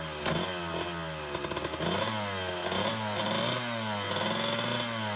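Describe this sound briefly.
1989 Kawasaki KX125's single-cylinder two-stroke engine, breathing through a full FMF exhaust, being revved over and over, its pitch rising and falling with each blip of the throttle. It is being revved so that the KIPS power valves come into play.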